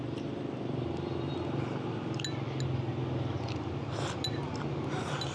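A few sharp clinks of eating utensils against hot-pot dishes, over a steady low background hum.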